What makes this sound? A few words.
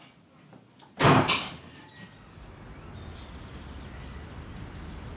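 door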